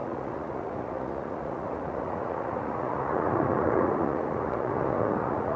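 Jet engines of a small rear-engined twin-jet on landing approach: a steady rushing noise that swells to its loudest about three and a half seconds in as the plane descends past toward the runway.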